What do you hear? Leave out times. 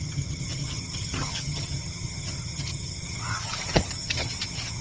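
Crickets chirring steadily in a continuous high-pitched chorus.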